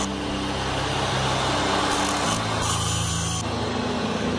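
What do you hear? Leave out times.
Electric angle grinder with a thin disc cutting into the metal end of a control cable: a steady, harsh grinding over the motor's hum.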